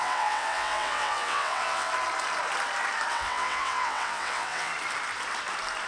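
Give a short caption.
Large theatre audience applauding after a big band performance, the clapping slowly easing off.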